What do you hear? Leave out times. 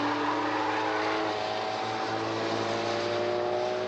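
American V8 muscle and sports cars (Chevrolet Corvette C6, Ford Mustang, Chevrolet Camaro) accelerating hard on track, engines revving up through the gears in three separate passes.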